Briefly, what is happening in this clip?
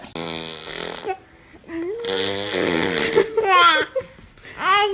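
Baby vocalising: babbling, with high squeals that glide quickly up in pitch.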